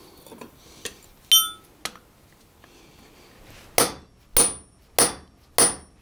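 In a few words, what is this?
hammer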